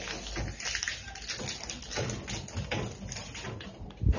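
Plastic clicks and rustling from the front cover of a Sharp AR-6020-series copier being unlatched and swung open, with a heavier knock near the end.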